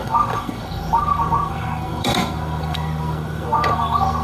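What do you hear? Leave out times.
Sharp metallic clicks and clinks of hand tools, a socket on an extension and a ratchet, as bolts on a scooter's swingarm are fitted and tightened.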